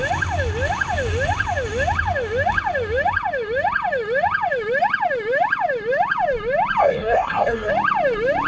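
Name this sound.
siren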